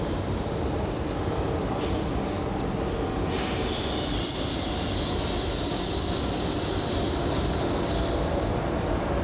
Soundscapes > Urban
Roma Rooftop EarlyMorning june2025 1
Early morning (5.30AM) on the rooftop of the Swiss Institute, Roma, june 2025. Many birds : seagulls and crows, swifts and parrots. General rumble of the city in the background. Sur le toit de l'Istituto Svizzero de Rome au petit matin (5h30), juin 2025. Les premiers oiseaux : mouettes, corneilles, martinets, perruches. Bruit de fond de la ville, encore léger.